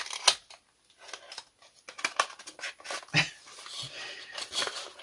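Cardboard advent-calendar packaging handled and opened: scattered taps and clicks, with a stretch of rustling in the middle.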